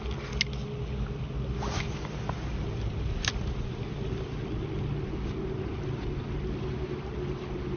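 A spinning reel and rod being handled and cast: a few sharp clicks, the loudest under a second in and another about three and a half seconds in, with a brief swish around two seconds. Under them runs a steady low rumble.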